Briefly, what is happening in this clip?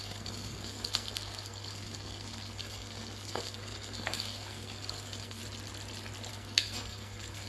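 Thick creamy beef sauce simmering in a frying pan as sliced button mushrooms go in, over a steady low hum. A few short sharp clicks sound through it.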